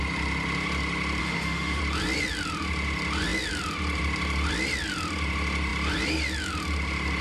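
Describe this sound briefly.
Triumph Street Triple's inline three-cylinder engine idling.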